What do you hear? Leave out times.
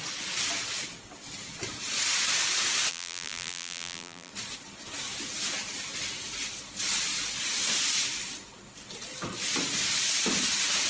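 Clear plastic wrapping film crinkling and rustling in repeated bursts as it is pulled off a boxed wall panel.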